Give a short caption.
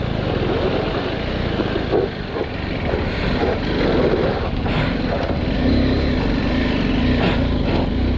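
Meltwater stream rushing over rocks, with a KTM 390 Adventure X's single-cylinder engine running through the crossing.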